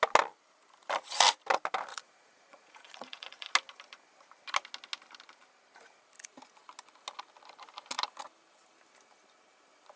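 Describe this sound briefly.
Scattered metallic clinks, clicks and short clatters of screws and metal drawer runners being handled and fitted into a wooden dresser carcass. There are a few louder clatters.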